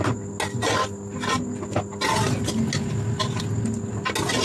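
A metal ladle knocking and scraping against the side of an aluminium pressure cooker pot, in irregular strokes, as pieces of boiled mutton are lifted out of the stock.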